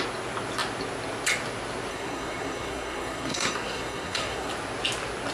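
Crispy fried croaker being picked apart by hand and chewed: a few short, sharp crackles and clicks at irregular intervals, the loudest about one and a half seconds in.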